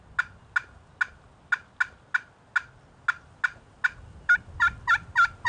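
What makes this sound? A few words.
turkey call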